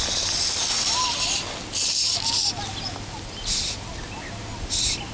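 Fly line being stripped in by hand through the rod guides, a short swish with each pull, four or five pulls about a second apart. Faint bird chirps in the background.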